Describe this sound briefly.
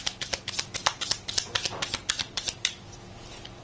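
A deck of tarot cards being shuffled by hand.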